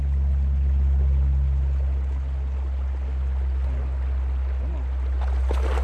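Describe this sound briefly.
Hooked rainbow trout splashing at the surface of the river during the fight, over the rush of the current.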